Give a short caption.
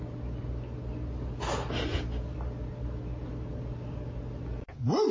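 Steady low electrical hum filling a room.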